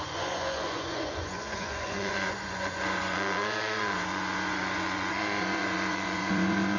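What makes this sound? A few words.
blender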